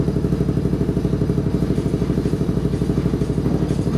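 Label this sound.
scooter engine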